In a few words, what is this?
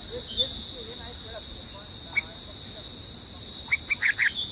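bulbul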